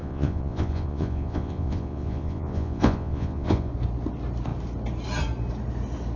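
Hands rolling a log of bread dough back and forth on a plastic cutting board: a soft, faint rubbing with a few light knocks. Near the end, a short scrape as a metal bench scraper is picked up off the counter.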